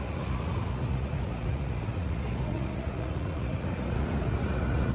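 Steady low rumble of outdoor city street ambience, with a few faint light ticks near the end.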